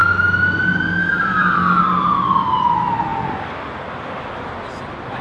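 Police car siren: a single long wail that climbs slowly, then falls in pitch and dies away about three seconds in, over a low engine rumble.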